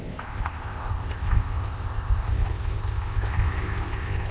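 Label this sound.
truck engine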